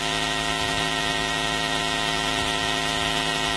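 Steady electrical mains hum, a buzzy stack of evenly spaced tones with a faint hiss above, unchanging throughout.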